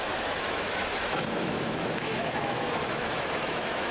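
Steady, even wash of noise in an indoor diving pool hall: water noise and the hall's echoing background, with no splash or board sound standing out.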